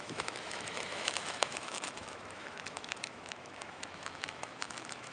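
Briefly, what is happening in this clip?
Snowstorm noise on the microphone: a steady crackle of small clicks from blowing snow.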